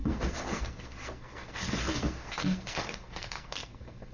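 Plastic comic-book grading slabs and their clear sleeves being handled: soft rustling with a few light clicks and taps.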